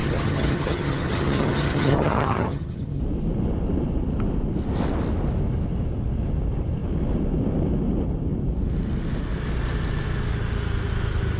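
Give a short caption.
Steady wind rush on the microphone over the engine and tyre noise of a moving motorcycle.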